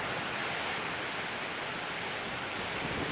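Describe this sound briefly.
Ocean surf breaking: a steady rush of waves and white water.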